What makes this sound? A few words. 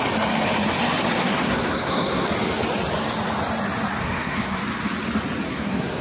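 river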